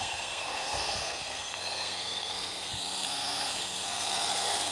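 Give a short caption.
Parrot AR.Drone quadcopter flying, its four rotors giving a high, buzzing whine that wavers in pitch as it manoeuvres.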